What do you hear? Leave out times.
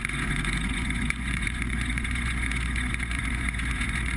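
BBV2+2 hovercraft's engine and thrust fan running steadily as the craft travels over the ice.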